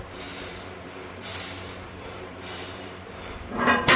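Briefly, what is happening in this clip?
Loaded barbell and plates during a deadlift.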